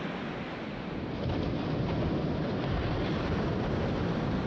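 Sea waves washing on the shore, with wind rumbling on the microphone; the surf grows louder about a second in.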